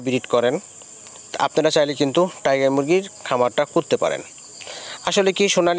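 A flock of hens in a crowded poultry shed calling, about five drawn-out pitched calls a second or so apart, over a steady high insect-like chirr.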